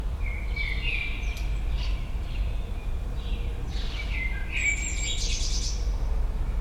quite Sunday afternoon evening in spring
(Sony D50, Primo EM172)
Berlin, Germany, April 2014